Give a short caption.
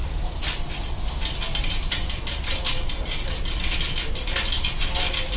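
Hand ratchet wrench clicking in quick runs of strokes as a muffler mounting bolt is worked loose.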